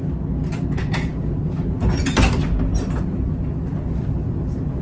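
Hotel room door being opened: a couple of light clicks, then the lever handle and latch clunk about two seconds in, over a steady low room hum.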